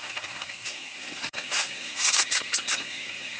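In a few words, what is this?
clicking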